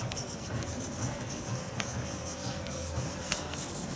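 Chalk scratching on a blackboard as words are written by hand, with a couple of sharper ticks of the chalk against the board, about two seconds in and near the end.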